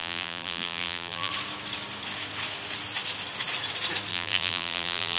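A dog running and pouncing through dry fallen leaves after a flirt pole lure, the leaves crunching and rustling in quick irregular crackles.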